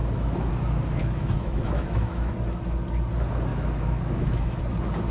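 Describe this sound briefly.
A fishing boat's engine running steadily, a low, even hum.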